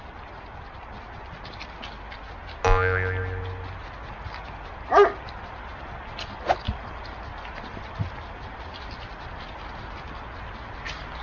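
A single ringing, boing-like tone struck about two and a half seconds in and fading over about a second, then one short dog bark about two seconds later. Underneath, a steady rustle of a dog's paws through dry fallen leaves, with a few light snaps.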